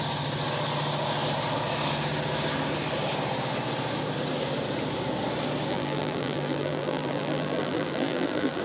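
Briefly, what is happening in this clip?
Metra bilevel commuter rail cars rolling past close by.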